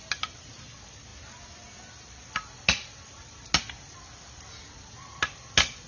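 Meat cleaver chopping on a round wooden chopping board while mincing lemongrass and garlic: several separate sharp knocks, a second or so apart, the loudest about three seconds in, near four seconds and near the end.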